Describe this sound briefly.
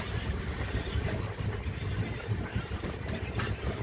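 Express passenger train running at speed, heard from the doorway of a coach: a steady rumble of wheels on the rails with clickety-clack over the rail joints.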